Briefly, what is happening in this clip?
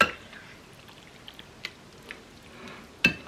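Spoon stirring a thick, wet mix of shredded canned chicken, cream of chicken soup and mayonnaise in a glass mixing bowl.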